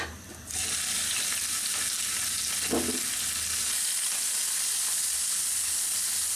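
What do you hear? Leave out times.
Salted shrimp frying in hot oil in a nonstick pan: two short knocks.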